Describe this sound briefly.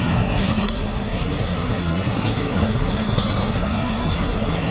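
EMD MP15 diesel switcher locomotive moving at low speed with a train of loaded tie cars; its diesel engine runs steadily. Thin, high wheel squeal comes and goes over the engine sound.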